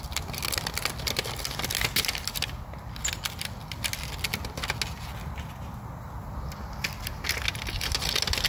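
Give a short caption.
Saint Bernard–Great Pyrenees puppy chewing a thin black plastic plant pot: irregular crackling and crunching of the plastic under its teeth.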